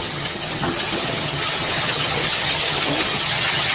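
Jaggery melting in water in a hot pan, the syrup bubbling and sizzling with a steady hiss that grows slightly louder.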